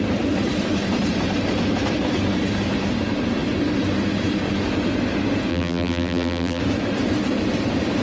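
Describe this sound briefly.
Freight train of tank cars rolling past at close range: a steady rumble of steel wheels on rail with repeated wheel clicks over the joints.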